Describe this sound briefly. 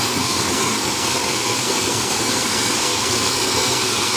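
Tractor-driven maize sheller running steadily while cobs are fed in. The machine and the tractor engine driving it make one loud, even rushing noise, with husk and dust blowing out of the sheller.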